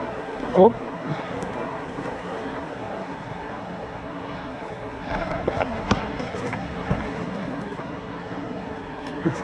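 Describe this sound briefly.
Steady rushing of a fast mountain river over rocks.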